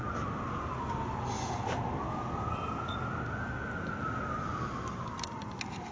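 Emergency vehicle siren in a slow wail, its pitch rising and falling about once every four seconds, over steady low background noise.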